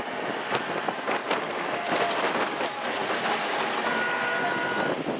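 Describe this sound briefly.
Vehicle riding over a rough, unpaved mountain road: steady road and engine noise with constant rattling and knocking from the cabin.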